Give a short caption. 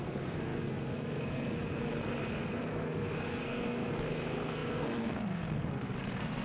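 Piston-engine propeller aircraft flying past with a steady engine drone.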